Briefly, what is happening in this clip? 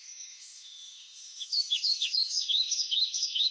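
Small bird twittering.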